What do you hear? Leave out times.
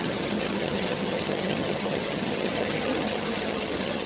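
N-scale model freight train running on the layout: the small motor's running noise with fast, fine clicking of the wheels on the track.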